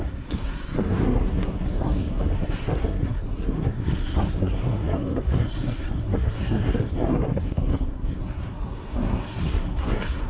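Wind buffeting a phone's microphone: a gusty, irregular low rumble outdoors on a windy day.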